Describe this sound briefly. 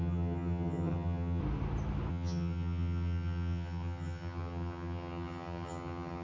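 Small birds chirping.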